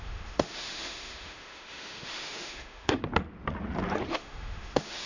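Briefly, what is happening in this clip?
A snowboard on packed snow: the board scraping and sliding in several runs, with sharp knocks as it hits the snow.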